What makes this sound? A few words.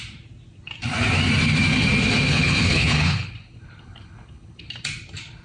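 RC car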